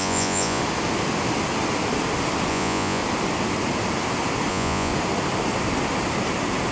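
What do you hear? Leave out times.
Rushing water.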